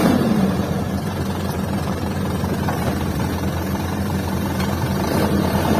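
Diesel engines of a loaded Mitsubishi Fuso dump truck and a crawler excavator running steadily at low revs.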